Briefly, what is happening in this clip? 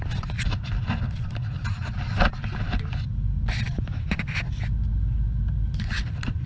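Inside a moving vehicle's cabin: a steady low rumble of engine and tyre noise while driving on a snow-packed road.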